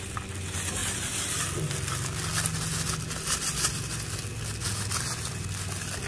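Salt poured from a plastic bag onto ice cubes in a plastic basin: a faint patter of grains with the plastic bag crinkling, over a low steady hum.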